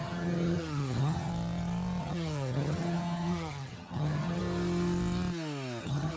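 Two-stroke petrol chainsaw revved hard. Its engine speed drops and climbs back several times as the throttle is let off and squeezed again, with quicker blips near the end.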